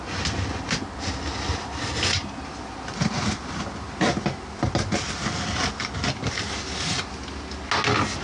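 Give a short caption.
A cardboard shipping box being cut open and unpacked: scattered scrapes, clicks and knocks of cardboard being handled, several of them sharp.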